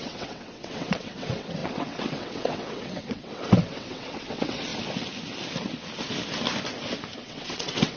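Bubble wrap and plastic packaging crinkling and rustling as hands dig through a cardboard box, with scattered sharper cracks and knocks, the loudest about three and a half seconds in.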